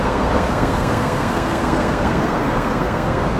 Sounds of traffic on the Williamsburg Bridge.
Zoom h6